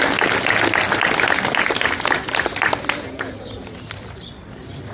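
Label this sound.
applause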